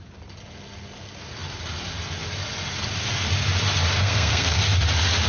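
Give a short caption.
Vintage Märklin H0 BR 23 model steam locomotive (3005, from 1956) running on Märklin metal track with a train of coaches: a steady electric motor hum with wheel and rail rattle and a few sharp clicks.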